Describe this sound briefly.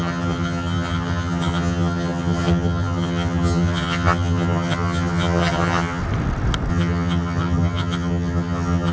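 Wind buffeting the microphone of a handlebar-mounted action camera on a road bicycle at speed, a steady loud rumble mixed with the hum of the tyres on asphalt and many small ticks.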